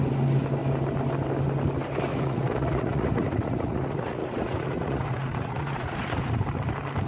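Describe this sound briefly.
Suzuki outboard motor running steadily under load, towing a banana boat, with wind buffeting the microphone and water rushing past the hull.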